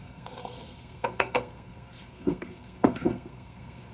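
Wooden spoon knocking against the rim of a small glass jar as chopped onion is spooned in, a handful of short sharp knocks in two clusters, the loudest about three seconds in.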